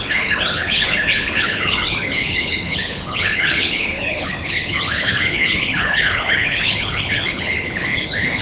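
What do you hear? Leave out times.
Caged white-rumped shamas (murai batu) singing over one another in a dense, unbroken chorus of fast whistles, rising and falling sweeps and trills.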